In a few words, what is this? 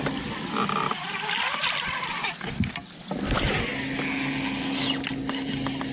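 trolling motor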